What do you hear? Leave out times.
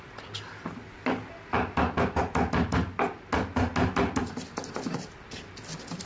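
Stone pestle grinding and crushing chillies and tomatoes in a stone mortar: rough, dense scraping and crushing strokes under a steady hiss for the first two-thirds. After a sudden drop, quieter, irregular knocks and taps of stone on stone follow.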